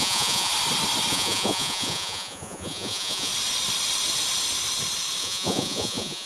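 Anaconda breathing with a steady hiss of air, two long breaths with a short break about two and a half seconds in.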